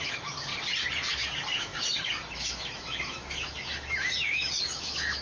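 Birds chirping: a busy run of short, high chirps and tweets, with a few dipping, rising-and-falling calls in the second half.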